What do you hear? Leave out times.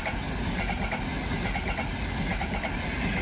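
Trenitalia Frecciarossa high-speed train passing through the station at speed without stopping.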